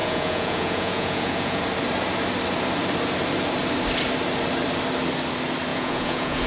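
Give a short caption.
Ikarus 280 articulated bus's Rába D10 diesel engine and drivetrain running under way, heard from inside the bus as a loud, steady drone.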